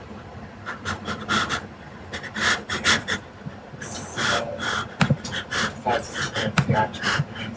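A person making quick, irregular, breathy puffs of breath, with a few brief voiced sounds among them.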